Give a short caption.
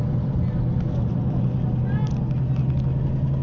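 Cabin sound aboard a 2009 MAN 18.310 HOCL-NL city bus running on compressed natural gas, with a ZF Ecomat automatic gearbox. The engine makes a steady low hum that swells slightly a few times, with a faint whine above it.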